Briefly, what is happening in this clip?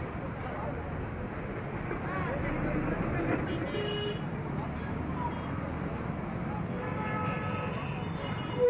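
Busy street crowd: many voices talking at once over vehicle engines and traffic noise, with short horn toots now and then.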